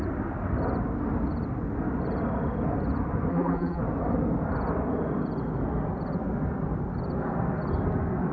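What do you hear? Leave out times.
Jet airliner climbing out after takeoff: a steady, deep engine rumble.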